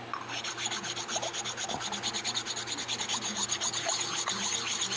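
An abrasive block rubbed back and forth over the wet aluminum face of a 4L60E 1-2 accumulator housing, in quick even scraping strokes about four or five a second. This is lapping the warped sealing face flat so that the hydraulic circuit will not leak.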